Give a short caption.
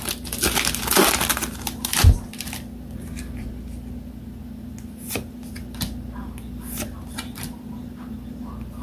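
Foil wrapper of a Pokémon 151 booster pack being torn open and crinkled by hand.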